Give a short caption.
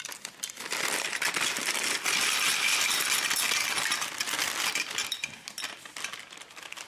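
Small plastic marble-run track pieces being shaken out of a clear plastic bag, clattering and clinking against each other with the bag crinkling.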